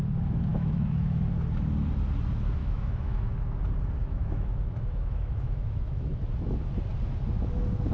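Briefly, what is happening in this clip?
Wind buffeting the microphone of a camera carried on a moving bicycle: a steady low rumble, with street traffic mixed in and a few light clicks.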